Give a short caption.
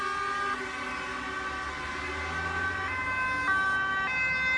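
A truck's air horn blares with a steady tone.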